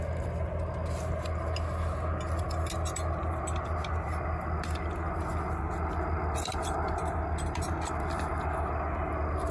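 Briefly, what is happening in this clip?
Ratcheting PVC pipe cutter being worked on white PVC pipe: scattered sharp clicks.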